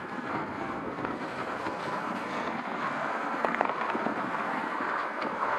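Skis sliding and scraping over packed snow at speed, mixed with wind rushing over the microphone, as one steady noise with a couple of faint ticks.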